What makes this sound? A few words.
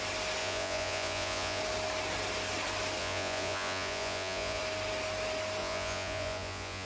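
vacuum cleaner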